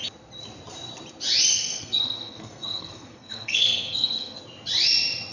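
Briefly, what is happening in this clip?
Canaries calling.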